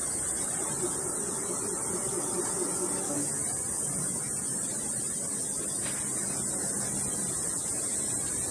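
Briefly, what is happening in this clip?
Compressed-air vacuum generator on a PCB vacuum loader hissing steadily at a high pitch, drawing suction.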